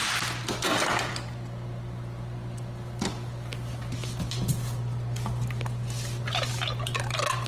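A few sharp clatters in the first second or so, then, from about two-thirds of the way in, a Doberman puppy crunching ice cubes: a quick, irregular run of crisp cracks. A low, steady hum lies under it all.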